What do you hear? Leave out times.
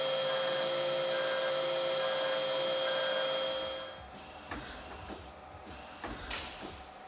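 Optimum Optimill F80TC CNC milling machine cutting under flood coolant: a steady spindle whine over coolant spray hiss.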